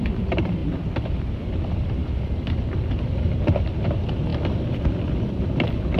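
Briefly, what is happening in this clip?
Rolling suitcase wheels rumbling over a concrete sidewalk, with irregular clicks and taps from the wheels and footsteps.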